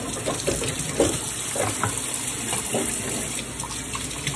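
Hot water running steadily from a kitchen tap into a metal sink, splashing over tuna cans as their lids are rinsed clean.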